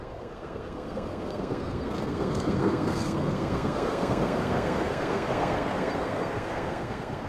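Sea surf washing over the shoreline rocks, a wave's rush building for a couple of seconds and then subsiding.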